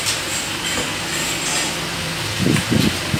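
Steady low hum of a room fan or air conditioner, with handling noise and a few low bumps about two and a half seconds in.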